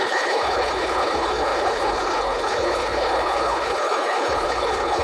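FM radio static from a Core Innovations Galileo alarm clock's built-in speaker: a loud, steady hiss of the untuned radio, with no station coming in.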